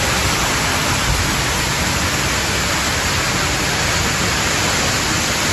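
Steady rush of water running down the lift ramp of the Splash Mountain log flume as the boat is carried up, with a low rumble underneath.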